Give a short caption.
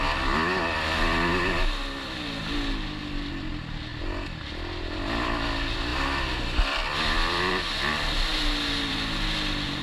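Motocross bike engine heard close from on board while riding, its revs rising and dropping back again and again as the throttle is opened and closed over rough ground.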